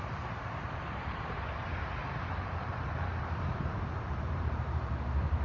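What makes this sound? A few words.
car engine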